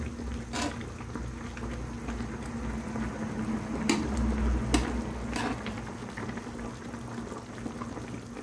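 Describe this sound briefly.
Chicken sinigang soup boiling hard in a pan, a steady bubbling.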